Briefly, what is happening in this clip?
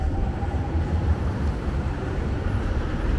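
Steady low vehicle rumble under an elevated railway viaduct.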